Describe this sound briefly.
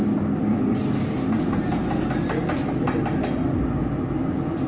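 Steady roar of a glassblowing studio's gas-fired furnace and glory hole burners with their blowers, with a few faint clicks and taps of tools.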